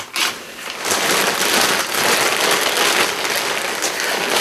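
Rustling and crinkling of a bag being rummaged through by hand, a dense crackly rustle that starts about a second in and keeps going.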